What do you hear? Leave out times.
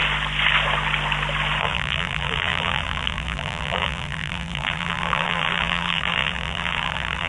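Water splashing and trickling as elephant bulls drink and wade in a shallow waterhole, a steady rush of noise with frequent small irregular splashes.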